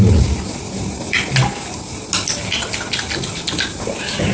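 Mouth sounds of chewing a mouthful of watermelon close to the microphone: a low thump at the start, then scattered short wet clicks and smacks.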